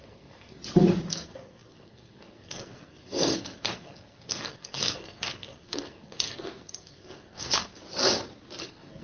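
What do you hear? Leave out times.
Eating sounds of chicken biryani eaten by hand: chewing, lip smacks and wet squishing as fingers mix rice and curry.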